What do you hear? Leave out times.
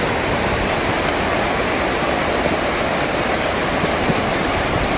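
Shallow, fast river rushing over stones.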